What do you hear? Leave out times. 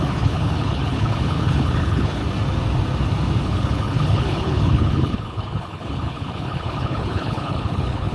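Diesel engines of a combine harvester and a tractor idling steadily.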